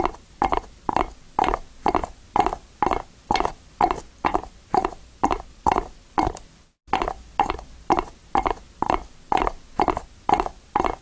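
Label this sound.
horse hooves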